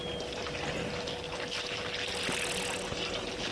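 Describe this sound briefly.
Water trickling and splashing.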